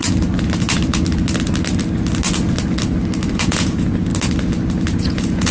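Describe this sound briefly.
Wood fire crackling and popping in a metal fire basket.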